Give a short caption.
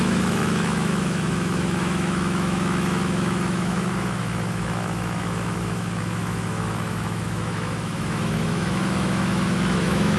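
Wag-Aero Wag-a-Bond light plane's piston engine and propeller running at low taxiing power. The engine note rises and falls as the throttle is worked.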